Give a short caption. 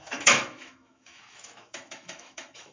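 Distant fireworks going off at night.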